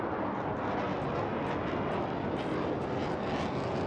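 Airbus A400M Atlas's four TP400 turboprop engines running loud and steady as the transport flies a low pass overhead.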